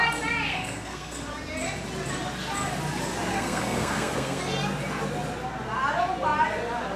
Santiago de Cuba, walking down calle Gallo